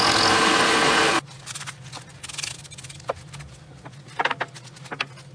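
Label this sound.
milling machine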